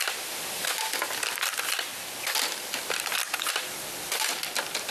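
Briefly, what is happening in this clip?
Irregular plastic clicks and rattles from a toy dart blaster with a revolving drum being handled, over a steady faint hiss.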